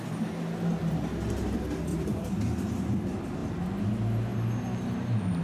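Street traffic: engines idling and running steadily, with a deeper low rumble from about a half to four and a half seconds in.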